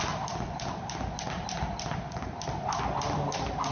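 Skipping rope slapping a wooden gym floor in a steady rhythm, about three times a second, with the light landings of her sneakers.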